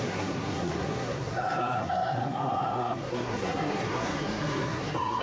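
Coaster bilevel commuter train cars passing close at speed: a steady rumble of wheels on rail, with a short run of brief high-pitched tones about one and a half seconds in and another single tone near the end.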